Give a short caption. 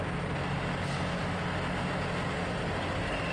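Diesel engines of semi tractor-trailers running as the big rigs pull slowly past in a line, a steady low engine drone with the pitch shifting as trucks come and go.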